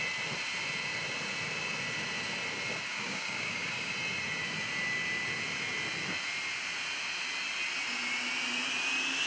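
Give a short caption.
Twin Rolls-Royce Bristol Viper turbojet engines of a jet-powered 1940 Ford fire truck running hard at a standstill.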